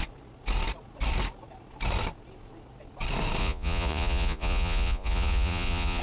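Electric rug-tufting gun punching yarn into the backing cloth. It runs in short bursts, about two a second, then in longer runs of around a second each from about three seconds in.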